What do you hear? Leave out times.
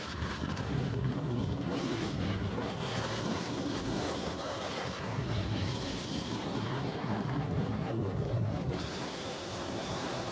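Wind buffeting the microphone of a moving motorcycle, with the motorcycle's engine and road noise running underneath.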